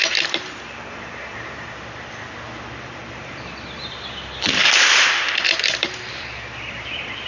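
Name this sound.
rifle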